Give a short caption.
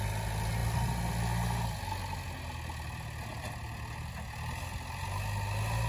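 A JCB 3DX backhoe loader's diesel engine running.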